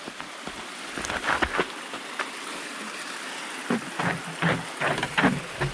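A runner's footsteps striking a woodland trail, about three steps a second in two runs, over a steady rain-like hiss that swells about a second in and fades near the end.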